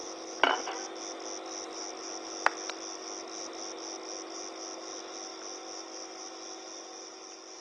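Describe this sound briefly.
Crickets chirping in a steady, rapid, evenly spaced pulse over a low steady hum.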